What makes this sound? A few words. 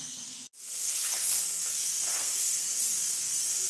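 hiss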